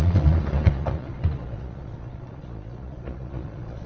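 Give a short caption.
Aerial fireworks going off.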